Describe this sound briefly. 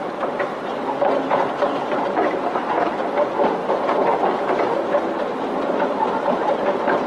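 2 ft gauge colliery steam locomotive moving onto a bridge, heard faintly.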